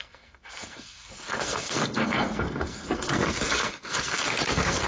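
Paper rustling and crinkling as loose paper memorabilia is handled, with many small taps and clicks, starting about one and a half seconds in.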